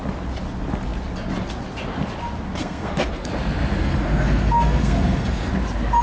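Low, steady rumble of street traffic with wind on the microphone, swelling louder about four to five seconds in, with a few sharp clicks around three seconds in.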